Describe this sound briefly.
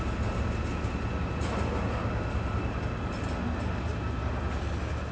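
A Direct Rail Services locomotive passes with a train of flask wagons, giving a steady low rumble of engine and wheels.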